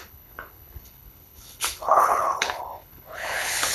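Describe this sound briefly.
A few faint clicks.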